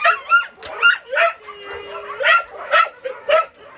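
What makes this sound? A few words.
dog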